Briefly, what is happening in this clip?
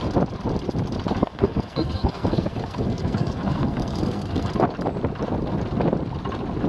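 Wind buffeting the microphone over the steady rattle and rumble of a light horse-drawn training cart rolling along a sandy dirt track behind a trotting horse, with a constant patter of small clicks and knocks.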